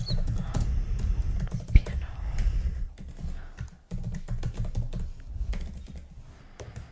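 Typing on a computer keyboard: a fast run of keystrokes that thins out and gets quieter in the last few seconds.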